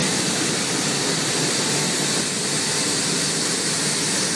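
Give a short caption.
Steady, loud hissing rush of a rubber extrusion and vulcanization production line running, with no breaks or changes.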